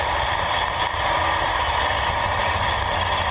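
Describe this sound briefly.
Off-road race vehicle's engine running hard and steady at speed, heard from inside the caged cockpit, with a constant low rumble from the rough dirt track.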